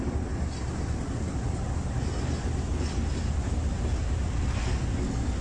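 RGE-20 diesel-electric locomotive's engine running at a low notch as the locomotive reverses slowly: a steady, loud low rumble heard from on board, with a few faint clicks.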